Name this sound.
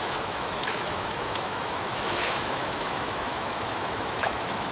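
ambience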